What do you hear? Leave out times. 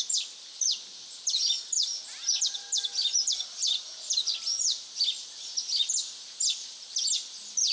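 Dawn chorus of small birds.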